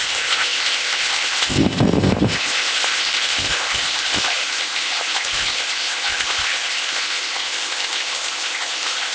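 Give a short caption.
Water of a small garden stream trickling and splashing steadily over a low stone waterfall.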